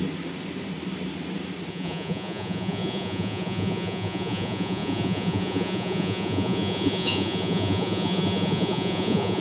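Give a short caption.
Samsung front-load washing machine drum spinning, a loud rumble over a steady low hum.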